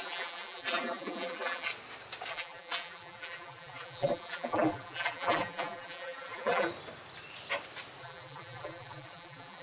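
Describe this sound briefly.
Crickets or similar insects keeping up a steady high-pitched drone.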